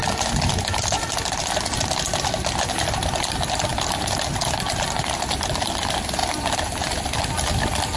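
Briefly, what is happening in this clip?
Many horses' hooves clattering on the paved road as a mounted column passes at a walk, with voices murmuring.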